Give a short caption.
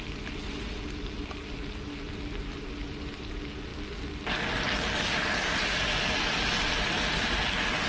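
Meat and vegetables sizzling on a hot stone-coated griddle pan over a portable gas burner as they are stir-fried in doubanjiang sauce.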